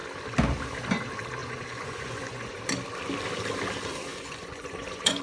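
Goat meat curry bubbling steadily in the pot as the last of its water cooks off before the oil separates, with a few sharp clicks.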